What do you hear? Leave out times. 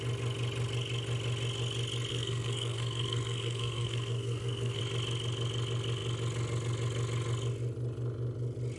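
Hegner Multicut 2S scroll saw running with a number 12 blade, cutting through a thick block of wood: a steady low motor hum with the fast chatter of the up-and-down blade.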